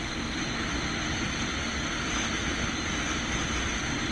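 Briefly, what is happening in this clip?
Jet ski engine running at a steady cruise, an even drone mixed with rushing wind and water noise, picked up by a camera mounted on the craft.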